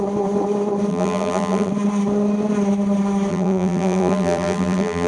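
Handheld orbital sander running against a car door's painted metal panel, a steady high motor hum with a rough sanding hiss over it.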